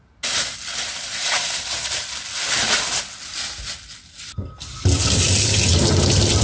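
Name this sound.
knife chopping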